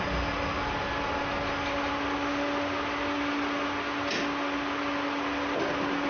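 Steady low electrical hum inside a TVZ 71-931 Vityaz-M tram, with two short knocks about four and six seconds in, the second louder.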